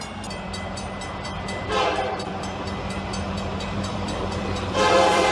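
Union Pacific diesel freight locomotive blowing its air horn as it approaches a grade crossing: a short blast about one and a half seconds in, then a long, louder blast from about four and a half seconds in, a chord of several notes, over the steady hum of the locomotive.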